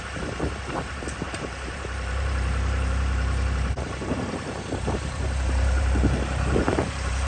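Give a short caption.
Bernards W1050C compact wheel loader's diesel engine running as the machine drives and manoeuvres, its note rising and falling.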